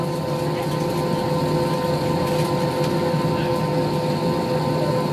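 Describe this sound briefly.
Airbus A320-214's CFM56 turbofan engines running, heard inside the cabin over the wing.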